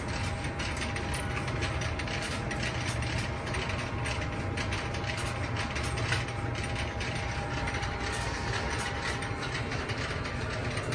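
Electromechanical telephone switching equipment clicking and rattling continuously in a dense, irregular clatter, with a faint steady tone underneath.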